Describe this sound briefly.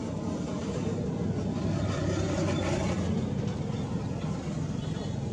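Outdoor background noise with a motor vehicle engine running.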